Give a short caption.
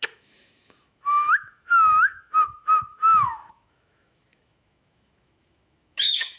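Rose-ringed (Indian ringneck) parakeet calling in short bouts: runs of rapid clicks, short whistled phrases that slide down in pitch, and two bursts of harsh, buzzy chatter, with pauses between.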